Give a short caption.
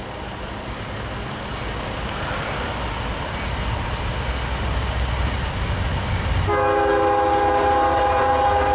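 CSX freight train's diesel locomotive air horn sounding a series of long blasts as the train approaches, over the growing low rumble of its engines.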